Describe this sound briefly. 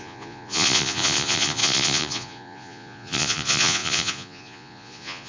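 Industrial single-needle sewing machine stitching car upholstery material in short runs: two bursts of rapid needle strokes.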